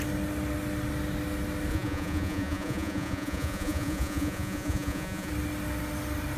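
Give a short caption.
CNC router and its vacuum system running steadily while machining plastic sheet: a constant hum with one steady mid-pitched tone over a broad hiss.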